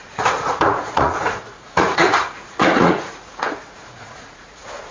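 Hard knocks and clunks as a drain inspection camera reel (toilet camera) and other plumbing gear are handled and set down on a tiled bathroom floor. About six separate knocks fall in the first four seconds, then it goes quieter.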